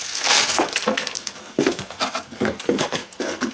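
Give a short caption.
Plastic parts bags crinkling and rustling as they are packed into a cardboard kit box.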